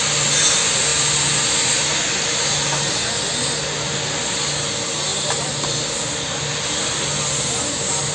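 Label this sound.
tool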